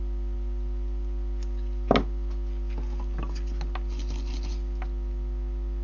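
Steady electrical hum from bench equipment, with small clicks and taps of tools being handled and one sharper click about two seconds in.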